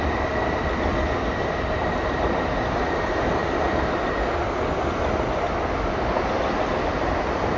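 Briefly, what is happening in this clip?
Tokaido Shinkansen N700S trainset passing steadily at slow speed, under a snow speed restriction.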